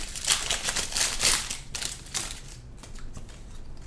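Plastic trading-card pack wrapper crinkling and cards rustling as a pack is opened and handled, in a quick run of short rustles that eases off after about two and a half seconds.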